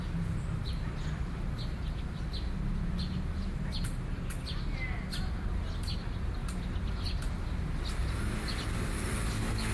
Wenchang Park - Hot noon
Hot noon, in the Park, Sony PCM D50 + Soundman OKM II